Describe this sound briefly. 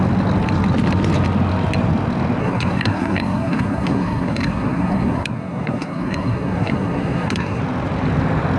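Road traffic noise with a steady low engine hum, and many short, sharp clicks throughout.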